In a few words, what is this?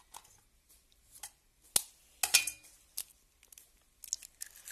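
egg cracking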